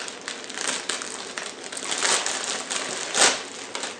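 Clear plastic bags crinkling and rustling as hands open and handle them, in irregular bursts, the loudest crinkle about three and a half seconds in.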